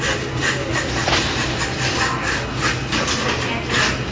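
Knife scraping and slicing along a flounder on a cutting board, soft rasping strokes about two or three a second.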